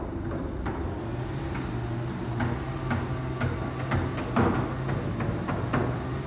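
Hammer blows from roofers working on a roof, sharp knocks about two a second with the loudest a little before four and a half seconds in, over a steady low hum.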